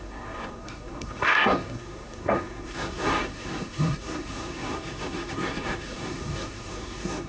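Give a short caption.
Scratchy rubbing strokes of painting on a canvas held on a wooden easel.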